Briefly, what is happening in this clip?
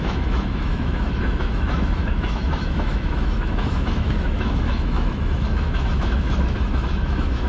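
Freight train of open gondola wagons and hopper cars rolling past, steel wheels clattering over the rail joints over a steady heavy rumble.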